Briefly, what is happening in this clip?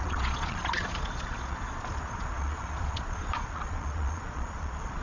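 Rustling and handling noise with a few sharp clicks over a steady low rumble, and a faint pulsing insect trill, typical of crickets, high up.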